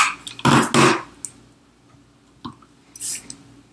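Plastic stamp ink pad and clear stamp being handled on a craft mat: a cluster of sharp clicks and knocks in the first second, the loudest just under a second in as the case is opened and set down, then only a couple of faint ticks.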